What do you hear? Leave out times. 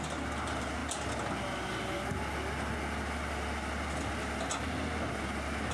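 Diesel engine of a Tata Hitachi EX200LC Super crawler excavator running steadily.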